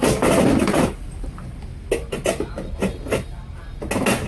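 A concrete block being shifted by hand against wood and metal: a scrape lasting under a second, then a run of small knocks and clicks, with two louder knocks near the end.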